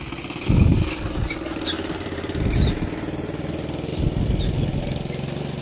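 An engine running steadily, with louder low rumbles about a half and two and a half seconds in, and a few faint high chirps over it.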